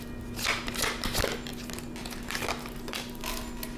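Tarot cards being handled and shuffled: a few sharp snaps of the cards in the first second and a half, then lighter flicks and rustling.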